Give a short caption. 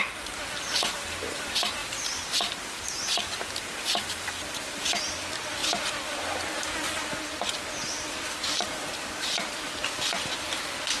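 Kitchen knife slicing a cucumber on a wooden stump chopping block.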